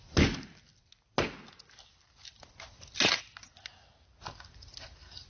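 Hatchet chopping into a thin stick laid across a log, splitting it lengthwise: three sharp chops in the first three and a half seconds, then two lighter knocks.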